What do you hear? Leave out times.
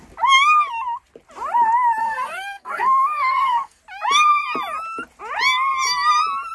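Newborn Belgian Malinois puppies squealing.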